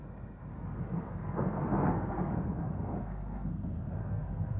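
Jet noise from an SR-71 Blackbird's two Pratt & Whitney J58 engines as it comes in low over the runway to land. It is a steady rush that grows louder about one and a half seconds in.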